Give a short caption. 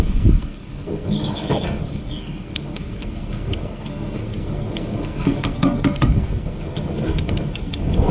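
Steady low machine hum, with scattered clicks and crunches as a grain sample is twisted and ground in a small hand grain grinder for a moisture test.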